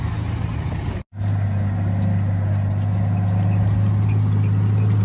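Motor vehicle engines running on a steep dirt road climb. The audio cuts out briefly about a second in, then a steady low engine drone carries on.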